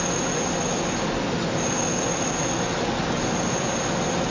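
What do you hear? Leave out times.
Matsuura CUBLEX-42 five-axis mill-turn machine cutting a solid billet under coolant spray: a loud, steady wash of spray and cutting noise.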